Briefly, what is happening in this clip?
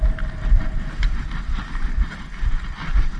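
Wind buffeting the microphone of a handheld camera in a gusting low rumble, with short clicks and knocks from walking and handling.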